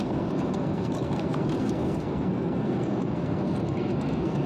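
Steady low rumble of an airliner's cabin noise in flight, even throughout, with a few faint clicks.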